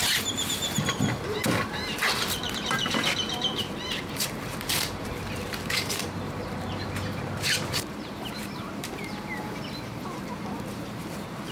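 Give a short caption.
Sweet corn being prepared by hand: a cleaver knocking through cobs and husks onto a wooden chopping board, cobs set down in a metal bowl, and husks stripped off. It is heard as scattered sharp knocks and thunks.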